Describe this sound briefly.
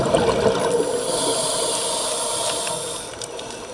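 Scuba diver breathing through a regulator underwater: a short hiss on each inhale.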